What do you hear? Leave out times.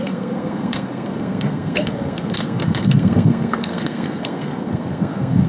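Scattered small clicks and taps from objects being handled, over a steady low hum.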